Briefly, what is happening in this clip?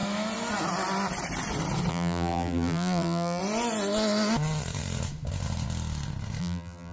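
Several rally cars take the bend at full race pace in turn. Their engines rev hard, the pitch climbing and dropping sharply with each gear change and lift. Each pass is a separate stretch of high revs.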